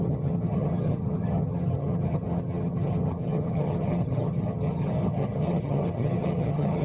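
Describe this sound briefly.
Live instrumental rock from a drum kit and an electric guitar, loud and dense.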